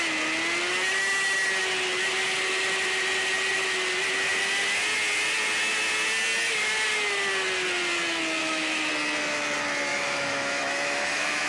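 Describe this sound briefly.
A racing sportbike's engine running hard and continuously, its pitch rising and falling with throttle and gear changes.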